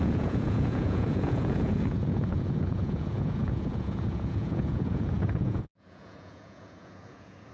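Wind rushing over the microphone and road noise from a motorcycle riding at speed along a highway, a dense low rumble. About five and a half seconds in it cuts off abruptly to a much quieter steady hiss.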